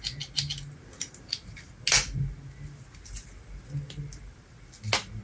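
Swiss Army knife being handled, its tools worked open and shut: a run of small clicks, then two sharp snaps, the louder about one and a half seconds in and another near the end.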